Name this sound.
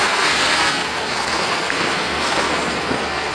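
wind and water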